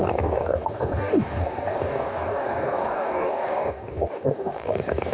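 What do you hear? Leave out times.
Underwater hydrophone recording of dolphins.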